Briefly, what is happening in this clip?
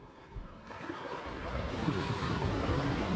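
Ocean surf.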